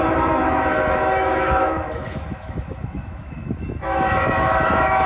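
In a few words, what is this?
train horn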